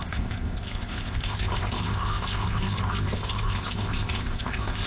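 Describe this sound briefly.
Engine oil trickling and dripping from a loosened cartridge oil filter housing cap into a drain pan.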